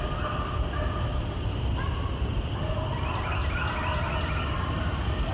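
A pack of beagles baying on a rabbit's trail, several voices overlapping, busiest about three and a half seconds in, over a steady low rumble.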